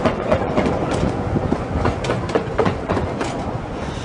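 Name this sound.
steam train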